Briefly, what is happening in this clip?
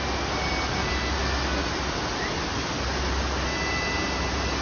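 Large fountain's water cannons and spouts spraying and splashing into the basin: a steady, even rushing of falling water.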